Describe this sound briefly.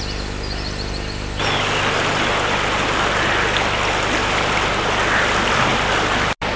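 Wild birds chirping and singing over steady background noise and low hum.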